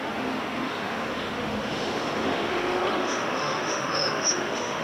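Common kingfisher calling: a quick run of about eight short, high-pitched whistles in the second half, over the steady rush of a small river. A sharp click comes with the last whistle.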